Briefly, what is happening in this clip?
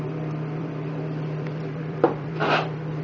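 Kitten's plastic cone collar knocking and scraping against the floor, food bowls and a wall.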